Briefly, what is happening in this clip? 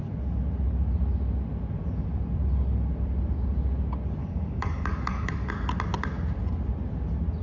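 Hard plastic toy cookie being tapped.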